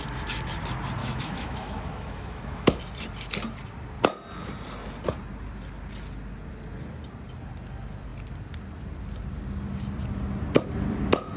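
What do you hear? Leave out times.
Knife and cleaver cutting through a large raw fish on a wooden chopping board.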